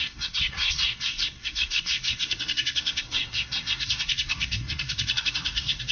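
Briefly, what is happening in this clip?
A flock of sparrows chirping together in a dense, fast chatter of short high calls.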